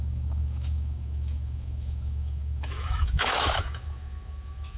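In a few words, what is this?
shotgun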